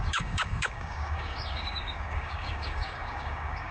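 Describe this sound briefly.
Small birds chirping and trilling faintly outdoors over steady background noise.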